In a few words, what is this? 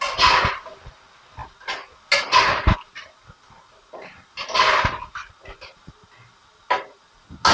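spoon stirring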